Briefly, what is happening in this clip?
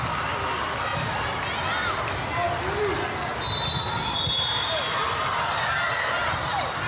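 Busy indoor volleyball hall: many voices talking and shouting over one another, with thumps of volleyballs being hit and bounced. Short high whistle blasts sound several times across the hall, typical of referees' whistles.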